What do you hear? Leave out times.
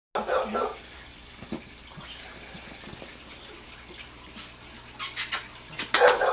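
Hands clapping in quick sets, calling a bull terrier puppy back with its toy, with a few short voice-like calls between the claps.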